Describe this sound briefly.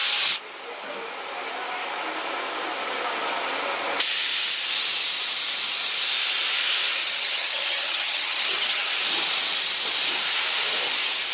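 Air spray gun hissing steadily as it sprays primer.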